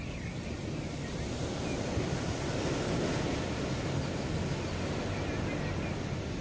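Ocean surf washing onto a beach, swelling with a breaking wave about two and a half seconds in, over a steady low rumble.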